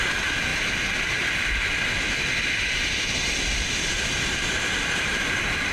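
Steady rushing of small waves breaking on a shingle beach, with a Penn multiplier fishing reel being wound in to retrieve a hooked fish.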